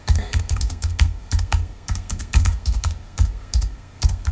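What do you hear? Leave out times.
Typing on a computer keyboard.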